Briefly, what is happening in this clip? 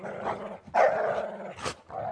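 African wild dogs vocalizing.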